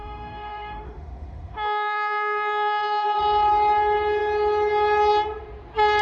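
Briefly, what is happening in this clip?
A WAP7 electric locomotive sounding its horn in three blasts.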